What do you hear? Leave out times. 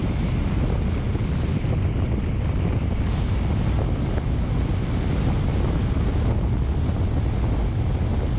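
Steady low rumble of wind buffeting the microphone, unbroken throughout.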